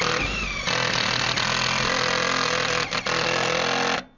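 Power drill with a nut-driver bit driving a hex-head screw through a galvanized metal patch into a metal roof seam. The motor spins up with a rising whine, runs under load for about three seconds, and stops about four seconds in.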